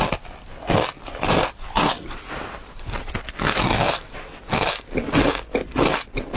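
Crunching bites and chewing into a frozen ice cream coated in black sesame seeds, a quick uneven run of crisp crackling crunches, several a second.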